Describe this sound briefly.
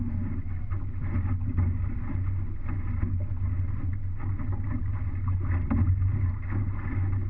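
Water rushing and slapping against the hull of an MC-Scow sailing through chop, with wind buffeting the microphone. It is a steady low rumble broken by frequent short slaps.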